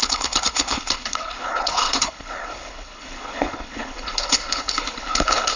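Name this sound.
paintball marker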